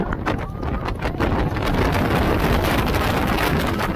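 B&M hyper coaster train running at speed on its steel track: a steady rush of wind over the microphone with a rapid, irregular clatter and rattle from the train throughout.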